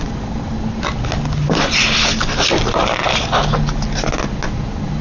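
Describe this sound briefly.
Paper pages of a CD booklet being turned by hand: three spells of swishing and rustling.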